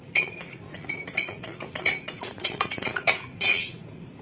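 Metal spoon stirring coffee in a ceramic mug, clinking quickly and unevenly against the sides for about three seconds.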